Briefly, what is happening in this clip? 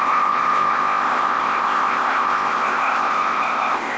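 Model freight train running on layout track: a steady whir and hiss from the rolling wheels and the locomotive's motor, with a faint steady hum.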